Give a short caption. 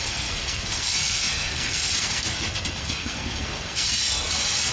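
Mixed freight cars (boxcars, a covered hopper, tank cars) rolling slowly past on jointed rail: a steady low rumble of steel wheels on track.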